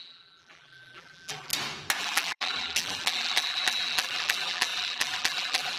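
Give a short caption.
Steel body hammer striking a strip of sheet steel laid on a steel workbench, shaping it into a panel piece. The blows come in quick, ringing metallic runs broken by short pauses.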